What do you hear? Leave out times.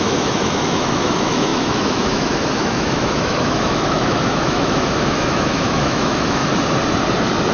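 Steady rushing of river water pouring over a small weir.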